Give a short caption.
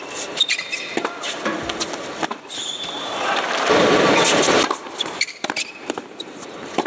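Tennis being played on an indoor hard court: repeated sharp racket strikes and ball bounces through the rallies, with shoe squeaks on the court surface.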